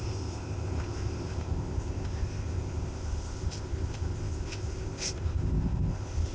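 Steady low rumble with a constant mid-pitched hum, as of running machinery. A few faint, brief rustles come from a rag being worked around a copper pipe.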